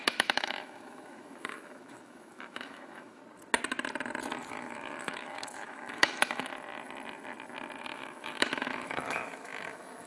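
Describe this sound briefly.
Several small spinning tops whirring and scraping on a wooden board, with sharp clicks and clacks as they knock into each other and the objects around them.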